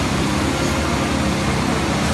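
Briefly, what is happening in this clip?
Junjin JJRZ50-5.16HP truck-mounted concrete boom pump running steadily under load while pumping concrete.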